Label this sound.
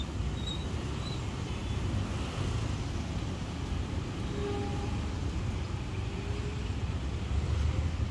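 crossing bell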